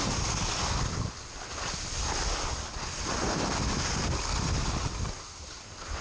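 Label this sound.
skis on snow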